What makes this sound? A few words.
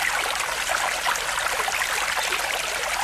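water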